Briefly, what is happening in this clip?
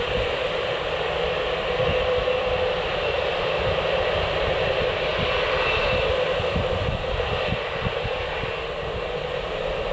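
Jet airliner engines running steadily.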